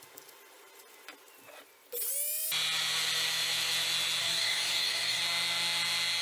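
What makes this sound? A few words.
palm sander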